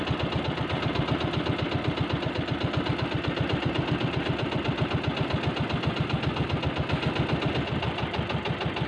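Motorized outrigger boat's engine running at a steady speed, its exhaust beating in a fast, even rhythm.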